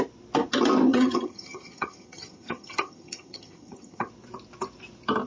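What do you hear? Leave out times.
Peas and carrots being emptied from a plastic tub into a glass baking dish.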